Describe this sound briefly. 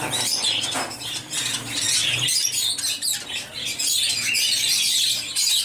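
African grey parrot crunching kernels off a corn cob with its beak: a dense, irregular crackle of small crunches and clicks.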